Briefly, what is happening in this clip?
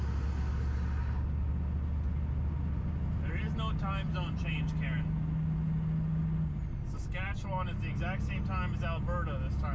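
Semi truck's diesel engine heard from the cab, pulling up through the gears. A high turbo whistle rises with each gear and drops sharply at each of about three shifts, and the engine note changes pitch with them.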